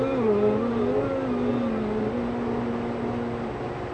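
A low, drawn-out voice with slowly wavering pitch, held in long stretches and breaking off shortly before the end.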